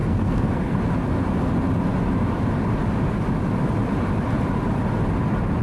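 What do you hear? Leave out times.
Steady engine and tyre road noise inside the cabin of a moving 2006 Opel Astra Coupe.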